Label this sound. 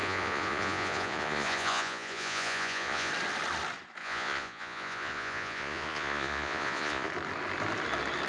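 wind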